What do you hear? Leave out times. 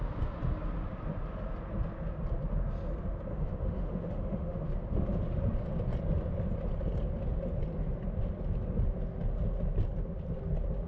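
Steady deep rumble of wind and road noise while riding a bicycle through city streets.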